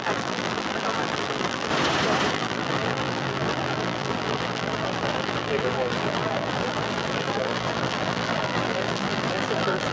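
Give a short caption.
Large cruise ship moving slowly into a canal lock: a steady low hum from her engines over the rush of churned water, with faint voices in the background.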